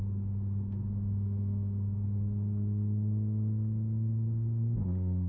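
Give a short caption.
Audi A3 8P 2.0 TFSI turbocharged four-cylinder with an aftermarket 2.5-inch downpipe and cat-back exhaust, pulling under load with its pitch climbing.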